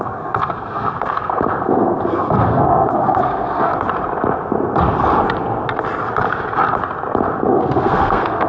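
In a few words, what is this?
hockey stick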